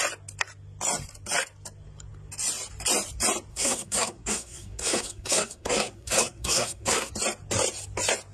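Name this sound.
frost scraping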